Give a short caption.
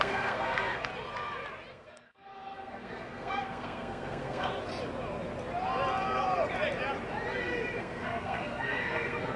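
Players' voices calling out on a rugby pitch, with no clear words, over open-air field noise.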